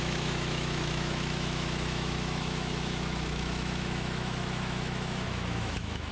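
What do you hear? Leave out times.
Woodland Mills portable bandsaw mill's gas engine running steadily.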